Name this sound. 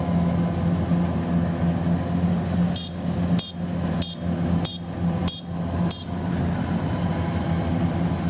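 combine harvester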